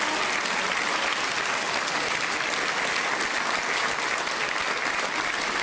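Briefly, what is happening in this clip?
A large audience applauding.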